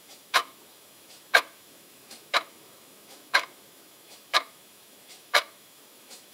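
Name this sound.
clock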